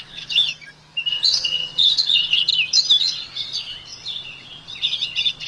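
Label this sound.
bird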